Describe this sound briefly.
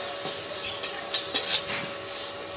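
Electric arc welding on a steel fence railing.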